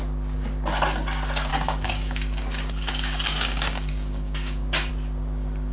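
Foil wrapper of a Panini Donruss Optic trading-card pack crinkling as it is torn open, in several short rustles, with small clicks of the stiff cards being handled.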